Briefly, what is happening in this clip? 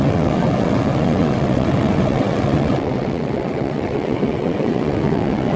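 Steady wash of ocean surf breaking over the rocks.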